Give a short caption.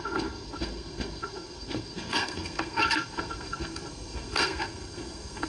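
Fingernails clicking against a plastic lens and 3D-printed frame while picking at the edge of a protective film. Several separate sharp clicks.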